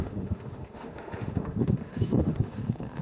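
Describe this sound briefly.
Spinning reel being cranked against a bent rod, its gears ticking and whirring. Wind buffets the microphone in irregular low gusts and thumps.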